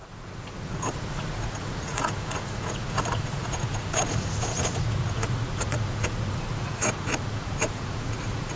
Poznan, Andrew's house, driveway - bricks
a pile of brick parts, listening what the individual bricks have to say in their peculiar language
12 August 2012, 10:39